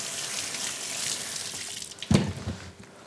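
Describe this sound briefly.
Kitchen tap running as a zucchini is rinsed under it in the sink.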